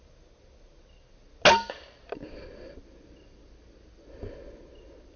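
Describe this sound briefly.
Air rifle shot.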